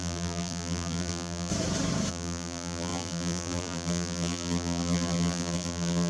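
Steady low motor hum, like an engine running at a distance, with a few faint ticks.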